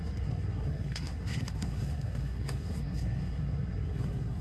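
Steady low hum of an idling truck engine heard inside the cab, with a few light clicks and rattles from a seasoning jar being shaken and capped between about one and three seconds in.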